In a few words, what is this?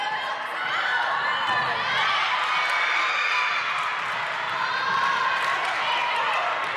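volleyball game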